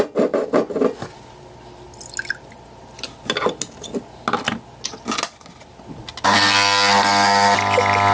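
Clicks and knocks as a capsule coffee machine and its milk frother are handled. About six and a half seconds in, the machine's pump starts with a loud, steady buzz as coffee runs into a cup.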